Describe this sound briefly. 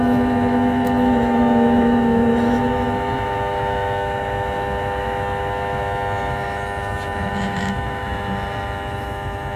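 A steady hum of several held tones, slowly fading.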